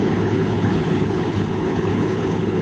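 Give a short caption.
Tractor-powered threshing machine running at full speed while threshing rice, a loud, steady mechanical din with a constant low hum.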